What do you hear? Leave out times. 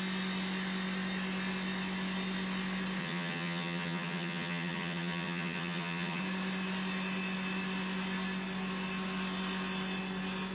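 CNC woodworking lathe with a single spindle and double cutters turning a wooden spindle: a steady hum from the running machine under the continuous hiss of the cutters shaving the wood.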